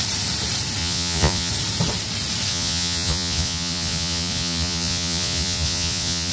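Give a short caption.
Celery, egg and shrimp stir-frying in a nonstick pan: a steady sizzle, with a spatula scraping and clicking against the pan a few times.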